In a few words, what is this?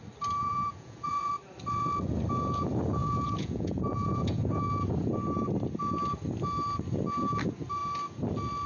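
reversing alarm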